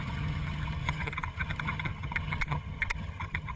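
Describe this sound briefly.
Dirt bike engine being ridden.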